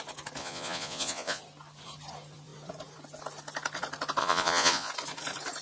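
Screwdriver driving a screw into the plastic housing of an electric ducted fan unit: a fast, uneven run of small clicks and scrapes, loudest a little past the middle, over a faint steady hum.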